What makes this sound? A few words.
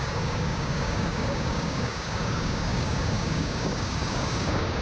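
water slide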